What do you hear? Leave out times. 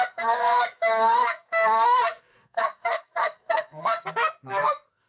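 Reed Canada goose call blown in the train note.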